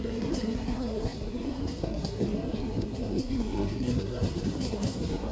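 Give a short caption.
Train running noise heard from a coach doorway: a steady rumble with irregular wheel clicks over rail joints, as two trains pass each other on adjacent tracks.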